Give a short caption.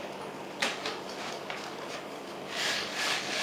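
A tube toy knocking, rolling and clattering on the floor as a German Shepherd noses and paws at it, in irregular bouts of knocks and scrapes with short pauses between.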